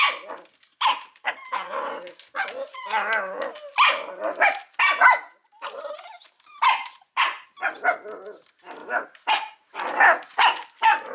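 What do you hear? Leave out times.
Puppies barking at a kitten.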